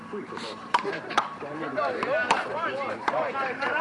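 Sharp smacks of a small rubber handball struck by bare hands and bouncing off the concrete wall and court during a rally. There are three: two close together about a second in, and another about a second later.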